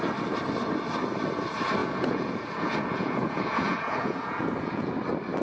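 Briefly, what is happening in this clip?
Kingtech K-180G2 turbine of a Design Aviation Diamant RC model jet in flight.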